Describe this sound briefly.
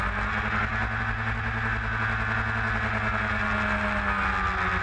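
Small outboard motor on an inflatable boat running hard at a steady pitch, easing off briefly a few times.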